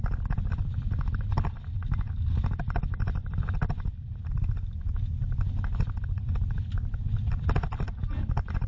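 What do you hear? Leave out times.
Vehicle driving over a rough dirt road, heard from inside the cab: a steady low rumble with constant irregular rattles and knocks as it bounces over the ruts and gravel.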